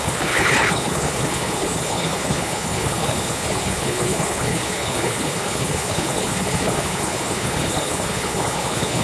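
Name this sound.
insect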